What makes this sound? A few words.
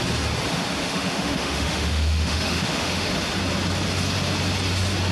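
background noise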